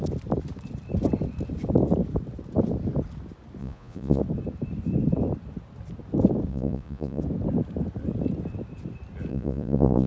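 Wind buffeting the microphone in uneven low gusts, mixed with footsteps of a man and a Doberman walking on a concrete driveway.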